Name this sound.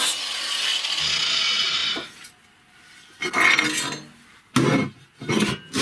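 angle grinder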